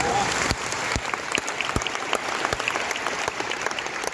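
Large audience clapping, the applause swelling about half a second to half a second in and carrying on, with sharp individual claps close by standing out.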